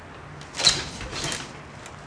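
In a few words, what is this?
door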